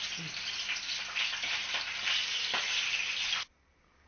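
Corn kernels deep-frying in hot oil in a kadai: a steady sizzle with scattered crackling pops. It cuts off suddenly near the end.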